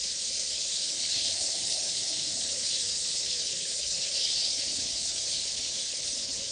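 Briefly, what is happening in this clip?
Water sounds.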